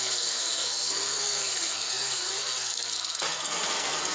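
Electric angle grinder with a wire brush wheel running against square steel tube, scrubbing off surface rust to prepare the steel for paint. Its steady motor hum sags briefly a few times as the brush is pressed on, over a loud hiss, and the hum stops abruptly about three and a half seconds in.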